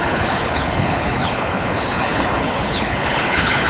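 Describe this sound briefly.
Distant steam train.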